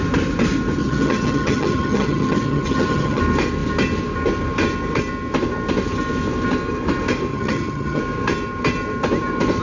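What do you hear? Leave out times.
Passing CNR passenger coaches rolling by, their wheels clicking over rail joints in quick repeated pairs over a steady rumble. A steady high tone sounds underneath.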